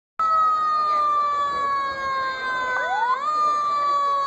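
Fire apparatus siren sounding: a loud tone that slowly falls, snaps back up in a quick rise about three seconds in, then slowly falls again.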